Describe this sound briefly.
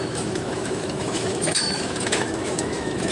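Steady drone of a concrete boom pump truck's diesel engine running during the pour. Several short scrapes and clinks of steel shovels working wet concrete are heard over it.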